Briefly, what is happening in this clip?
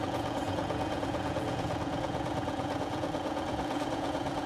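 Riccar 2200 computerised sewing machine running at a steady speed, its needle stitching a decorative pattern through cotton fabric.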